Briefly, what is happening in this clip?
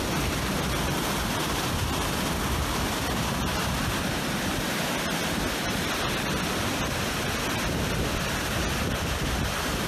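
Waves breaking on a lakeshore: a steady rush of surf that swells now and then as a wave comes in, with wind rumbling on the microphone.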